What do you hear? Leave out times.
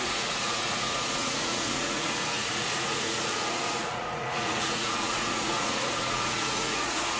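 Drum floor sander sanding a knotty yellow pine floor: a steady motor whine under the loud hiss of the abrasive drum on the wood.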